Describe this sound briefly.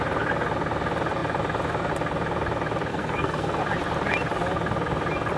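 Fire engine running steadily, a low, even drone, with faint voices over it.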